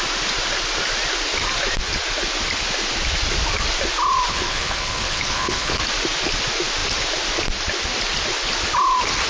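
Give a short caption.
Night bush ambience at a waterhole: a steady hiss of night insects.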